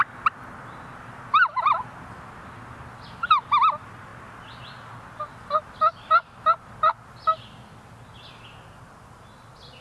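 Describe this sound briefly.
Eastern wild turkey yelps.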